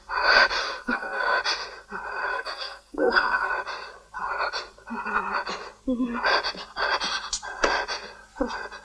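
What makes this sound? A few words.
breathing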